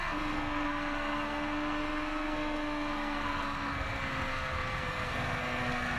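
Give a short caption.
BMW S1000RR's inline-four engine running on track: revs sag at light throttle.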